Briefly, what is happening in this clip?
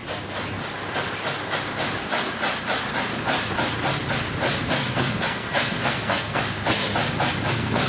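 Coal-fired 1924 H.K. Porter saddle-tank steam locomotive (14x22 cylinders) working hard up a grade under load, with a fast, steady beat of exhaust chuffs from its stack. The beat grows louder as it approaches.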